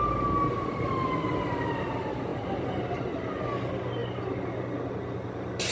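ÖBB class 2070 diesel shunting locomotive running on the move, heard from on board: a steady low engine drone under a whine that falls slowly in pitch over about five seconds. Near the end comes a short, loud hiss of air.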